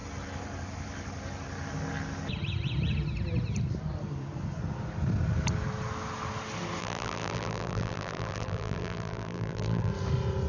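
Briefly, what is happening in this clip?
Rotax 582 two-stroke engine of a Loehle 5151 Mustang ultralight replica running at full power for takeoff and climb.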